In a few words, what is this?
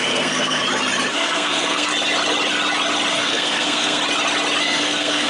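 keyway cutter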